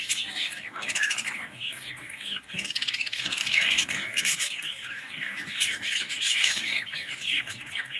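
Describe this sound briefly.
A group of budgerigars chattering and chirping continuously, many short calls overlapping.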